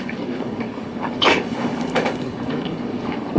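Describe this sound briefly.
A person slurping and chewing mouthfuls of jajangmyeon noodles: faint, scattered wet mouth smacks and slurps.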